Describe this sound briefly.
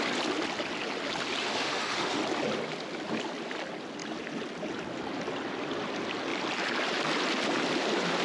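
Sea water lapping and sloshing against shoreline rocks, with three louder washes as small waves come in.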